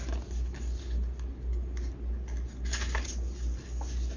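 Paper rustling and crackling as folded paper instruction cards are handled and opened out, with a few short sharp crinkles at the start and again about three and four seconds in.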